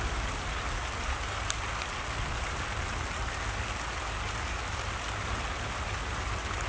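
Steady outdoor background noise: an even hiss with a low rumble underneath and a couple of faint clicks.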